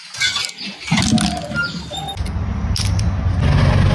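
Sharp clicks as the tips of freshwater snail shells are cut off with a small knife. A steady low rumble comes in about halfway through, grows louder and stops suddenly near the end.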